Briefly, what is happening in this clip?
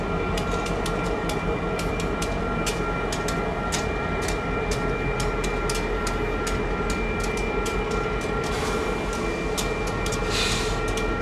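Union Pacific freight train's diesel locomotives rolling past close by: a steady engine rumble, with a few steady tones and many sharp clicks of wheels on rail.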